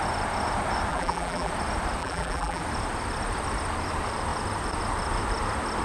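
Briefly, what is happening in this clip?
Crickets and other insects chirping: a steady high trill with a quick, even pulsing chirp under it. A broad rushing noise lies over them for the first two-thirds and cuts off suddenly.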